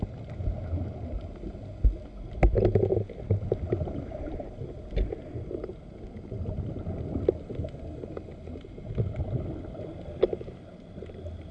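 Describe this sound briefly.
Underwater sound picked up through a GoPro Hero 3+ Black's waterproof housing.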